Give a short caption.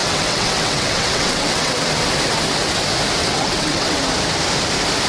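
Düden Waterfalls: many curtains of water pouring into a pool, a steady, unbroken rushing.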